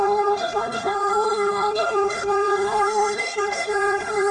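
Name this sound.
ambulance siren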